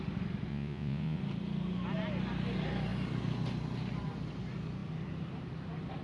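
A heavy vehicle's engine running steadily, its pitch shifting slightly now and then, with brief shouting voices about one and a half seconds in.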